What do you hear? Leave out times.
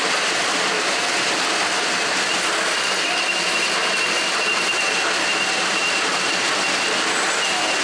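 Milwaukee M18 drain snake running steadily, turning a 7/8-inch cable as it is fed into a clogged sewer drain, with a steady high whine over the noise of the motor and cable.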